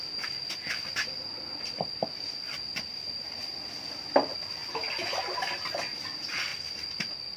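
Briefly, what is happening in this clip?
Hands washing rice in a shallow pan of water.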